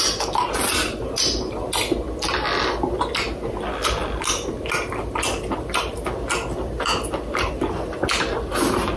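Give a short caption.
Close-up eating sounds: boiled crawfish being pulled apart and peeled by hand, with chewing and lip smacking.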